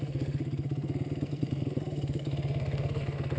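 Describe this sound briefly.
Honda CRF250X dirt bike's single-cylinder four-stroke engine idling steadily.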